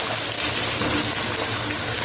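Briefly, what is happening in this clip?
Chopped onions and tomatoes sizzling in oil in a nonstick wok while being stirred with a wooden spoon, cooking down until soft.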